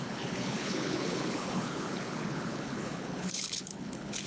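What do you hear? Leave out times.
Close-up biting and chewing of a lamb gyro in pita bread.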